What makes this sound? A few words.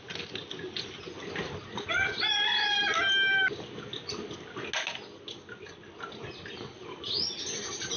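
animal call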